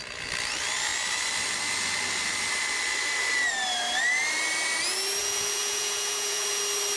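Corded electric drill spinning up and drilling through a car door trim panel, with a high motor whine. About four seconds in the whine sags in pitch as the bit bites under load. Near five seconds it speeds up again and holds a higher, steady pitch.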